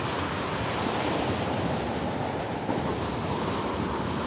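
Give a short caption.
Ocean surf breaking and washing up a pebble beach in two surges.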